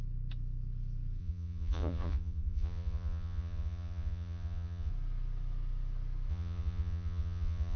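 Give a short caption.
Inside the cabin of a 1988 BMW M3 on the move: its four-cylinder engine and the road give a steady low rumble.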